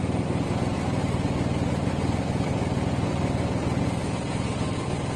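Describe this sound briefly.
Band sawmill running steadily, its motor hum and blade sawing through a large trembesi (rain tree) log.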